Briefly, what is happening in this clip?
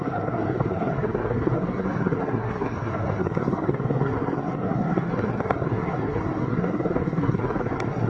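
Firefighting helicopter hovering low over a pond to take on water, its rotor beating steadily under a high turbine whine.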